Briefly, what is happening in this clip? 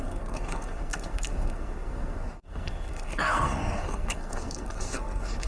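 Close-miked eating: a man chewing mutton curry with wet smacks and clicks of lips and tongue, sucking the curry off his fingers. A steady low hum runs underneath.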